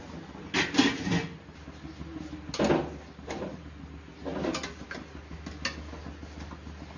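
Metal spatula scraping and knocking against a stainless steel pan as rice is spread over curry, in several separate strokes, loudest about a second in and again near three seconds. A low steady hum runs underneath.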